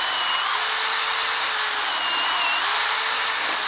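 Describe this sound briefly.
18 V cordless drill running steadily under load, its 18 mm wood bit boring into the edge of a wooden door to start a mortice, with a slightly wavering whine over the cutting noise.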